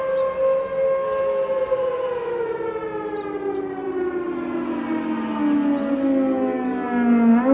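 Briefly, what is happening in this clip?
Several outdoor storm warning sirens, among them a Federal Signal Thunderbolt, sounding a wail together at different pitches.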